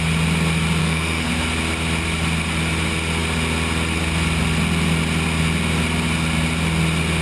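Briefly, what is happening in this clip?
Cessna 172's engine and propeller running steadily during the climb-out after takeoff, a constant drone with rushing airflow over the wing-mounted camera.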